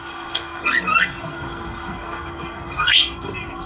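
Three short, high, rising whistle-like chirps: two in quick succession about a second in, and a louder one about three seconds in, over a faint steady hum.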